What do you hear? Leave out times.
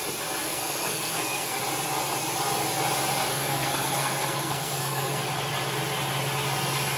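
Electric sheep shears running steadily as they cut through a sheep's fleece: a constant motor hum with a high buzzing hiss, swelling slightly as the cutter bites.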